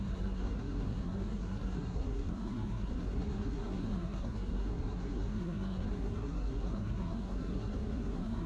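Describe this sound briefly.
Helicopter running, heard from inside the cabin: a loud, steady drone of engine and rotor noise with a constant low hum.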